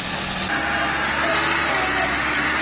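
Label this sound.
vehicle engine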